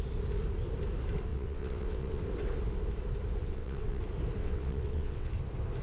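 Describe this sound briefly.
Ride noise from a camera on a moving bicycle on wet roads: wind rumble on the microphone and tyre noise, with a steady hum throughout.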